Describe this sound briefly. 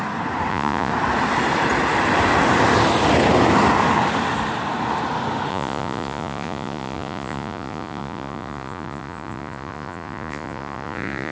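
Road traffic passing on a street.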